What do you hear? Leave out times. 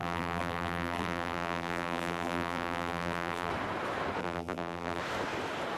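V/Line Y class diesel shunter's engine running steadily as the locomotive moves slowly along the yard tracks.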